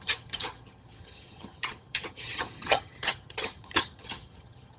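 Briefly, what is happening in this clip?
A tarot deck shuffled by hand.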